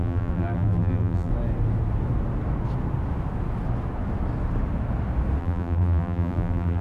the abuse these beautiful peoples suffered and so many countless others in similar situations as the americas and other places were colonized by the christian terrorists of centuries previous and the current times can not be fathomed in the breadth and width of its brutality and heartlessness. they amd other non white non christian people were forced into slave labor to build disgusting places like this that stand and are celebrated to this day as symbols and realities of the ongoing settler colonialist genocide.